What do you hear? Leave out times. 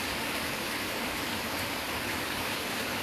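Steady rain falling on trees and vegetation.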